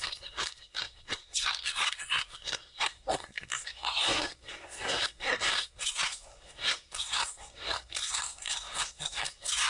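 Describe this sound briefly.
Frozen ice balls being bitten and chewed, close-miked: dense, irregular crunching of ice between the teeth.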